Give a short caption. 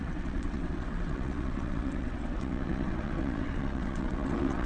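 Utility helicopter hovering on a long line, its rotor and turbine making a steady drone with a rapid rotor beat.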